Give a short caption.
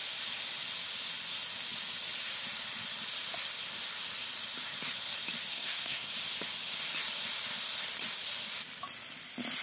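Hot oil sizzling in a metal kadai as dried fish and cut okra fry over a wood fire.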